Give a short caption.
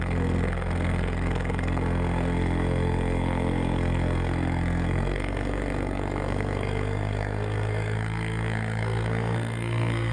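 Engine of a small propeller-driven aircraft running steadily, heard from the craft carrying the camera.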